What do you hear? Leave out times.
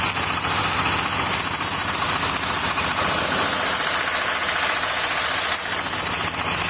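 Kirloskar MegaT 15 power tiller's single-cylinder diesel engine running steadily under load, belt-driving a grain processing machine.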